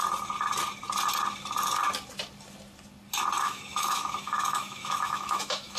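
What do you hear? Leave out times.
Electric spinning butterfly cat toy running, its motor and rotating arm giving a fast clicking rattle that stops briefly a few times and starts again.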